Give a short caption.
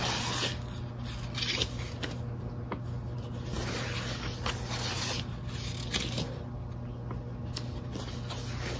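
Pages of a paperback coloring book being turned one after another: faint rustling and swishing of paper, with a few soft taps.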